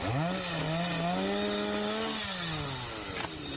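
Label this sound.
chainsaw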